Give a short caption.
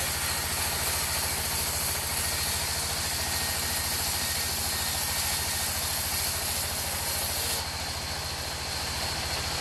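Sawmill band saw ripping a wooden plank lengthwise. The saw's drive runs with a steady low drone under the high hiss of the blade in the wood, which swells for short stretches a few times.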